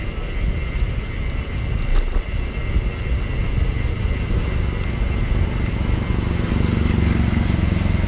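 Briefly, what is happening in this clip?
Motor vehicle engine running amid road traffic.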